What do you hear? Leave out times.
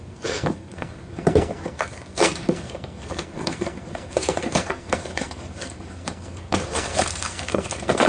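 Plastic-wrapped graham cracker sleeves being pulled from their cardboard box and set into a plastic caddy tray: crinkling wrappers with irregular clicks and knocks of cardboard and plastic.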